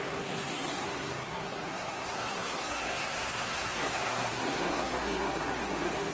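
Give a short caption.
Heavy diesel container trucks passing close by on a road with motorcycle traffic.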